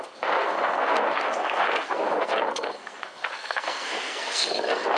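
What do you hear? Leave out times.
Strong wind and lake waves breaking on a rocky shore: a loud, gusting rush that swells and fades.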